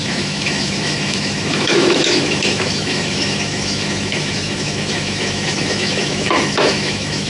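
Aquarium air stone bubbling faintly over a low steady hum, with a few short sharp clicks about two to two and a half seconds in and two more about six and a half seconds in.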